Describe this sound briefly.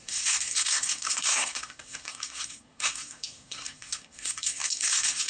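Foil trading-card pack wrappers being torn open and crinkled by hand, in a string of short, irregular bursts.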